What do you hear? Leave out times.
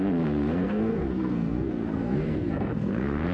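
Yamaha YZ250F's single-cylinder four-stroke engine revving up and backing off again and again as the motocross bike is ridden hard.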